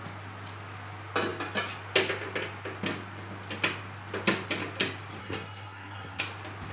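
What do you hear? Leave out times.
Wooden spatula knocking and scraping in a non-stick pan of curry, with the pan shifted about on a portable gas stove.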